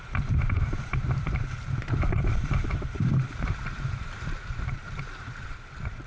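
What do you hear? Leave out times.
Whitewater rushing and splashing around a moving canoe, with paddle strokes and occasional knocks against the hull.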